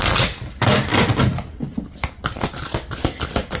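A deck of paper oracle cards being shuffled by hand: two short bursts of rapid card flicks and slaps, then a quicker run of ticks near the end.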